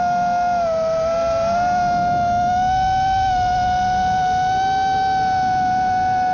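5-inch FPV quadcopter's motors and three-blade props whining at a steady pitch, dipping slightly about half a second in and then climbing back, with a rushing noise underneath, heard from the camera mounted on the drone.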